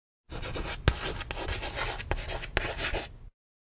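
Chalk scratching on a chalkboard as a line of text is written out in quick strokes, with a few sharp taps of the chalk. It starts about half a second in and stops suddenly near the end.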